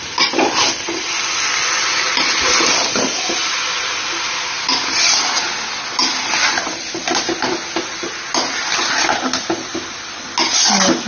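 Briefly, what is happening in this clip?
Metal spatula stirring and scraping potatoes and fenugreek greens in a metal kadhai, with irregular clinks and scrapes against the pan over the sizzle of the food frying.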